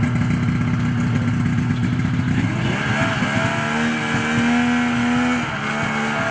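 A 1994 Polaris Indy XLT 600 snowmobile's two-stroke engine runs steadily, then about two and a half seconds in it revs up to a higher, steadier tone that wavers a little in pitch while the sled is worked onto a trailer.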